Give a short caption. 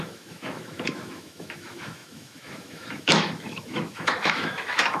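Gaming chair parts knocking and clicking as they are handled and fitted at the armrest. The knocks come irregularly.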